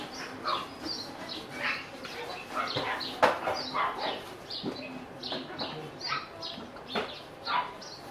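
Repeated short, high chirps and squeaks from small animals in a pet shop, several a second, with a single sharp knock about three and a half seconds in.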